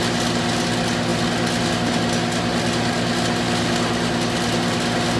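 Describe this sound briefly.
Electric box fan in a window running: a steady motor hum over an airy whir.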